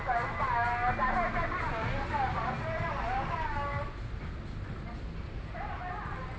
Wufu 4th Rd., Kaohsiung City - walking on the Road
walking on the Road, Various shops sound, Traffic Sound, Convenience Store
Binaural recordings